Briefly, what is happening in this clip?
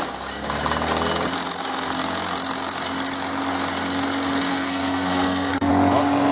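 Chainsaw running and cutting through brush.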